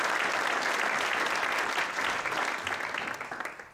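Audience applauding at the end of a talk, a dense patter of clapping that fades out near the end.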